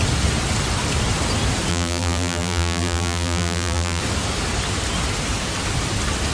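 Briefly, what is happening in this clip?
Steady rain falling.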